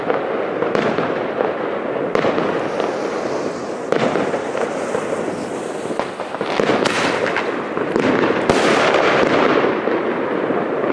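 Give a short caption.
New Year's fireworks going off without pause.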